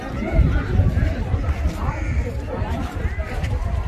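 Indistinct voices of people talking, none of it clear words, over a steady low rumble.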